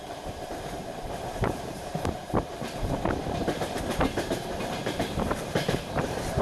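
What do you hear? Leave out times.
DR1AMv diesel multiple unit running at speed, heard from on board: a steady drone and rumble, with the wheels clicking irregularly over the rail joints.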